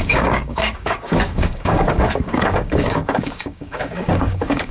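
Rapid, irregular thuds and knocks with rustling handling noise from a handheld camera carried quickly through a room.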